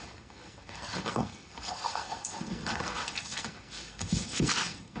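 Paper and foam board handled on a cutting mat: soft rubbing and sliding rustles with a few light taps as the painting on its board is turned over, with a louder rustle near the end.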